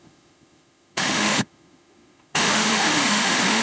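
Tivoli Audio PAL+ radio's speaker giving FM inter-station hiss in two bursts, a short one about a second in and a longer one from about two and a half seconds in, with near-silent muted gaps between as the tuner steps up the dial between stations.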